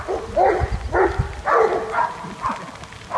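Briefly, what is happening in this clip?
A dog barking in repeated bursts with pauses between them.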